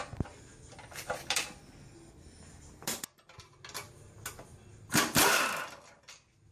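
An impact wrench on a long socket extension runs in one short hammering burst of just under a second, about four and a half seconds in, loosening an 18 mm motor mount bolt on a car's K-member. Before it come scattered metal clicks and knocks of the socket and extension being fitted to the bolt.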